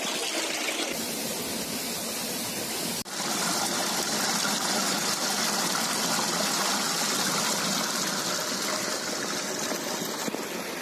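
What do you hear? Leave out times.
Fresh water running and splashing into trout-holding tanks, from a hose pouring into a tub and an inlet gushing into a pond.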